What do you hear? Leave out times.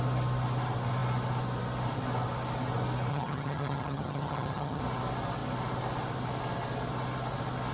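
John Deere 410 backhoe loader's diesel engine running steadily under way, heard from the operator's seat as a continuous low drone.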